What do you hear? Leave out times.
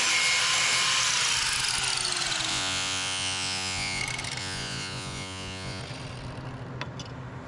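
Angle grinder spinning down after being switched off.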